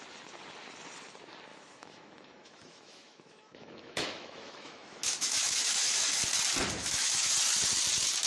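Fireworks going off: a single sharp bang about three and a half seconds in. About a second later comes a loud hiss full of crackling that lasts about three seconds, with a deeper thump near its middle, before it cuts off near the end.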